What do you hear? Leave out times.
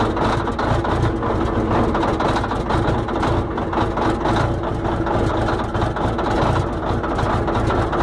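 Large cold diesel engine of a yellow heavy machine turning over steadily and loudly with a fast, even pulsing, struggling to start in freezing weather.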